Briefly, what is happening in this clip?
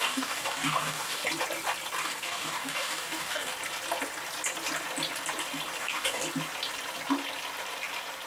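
Apple juice pouring from a gallon jug into a plastic fermenter.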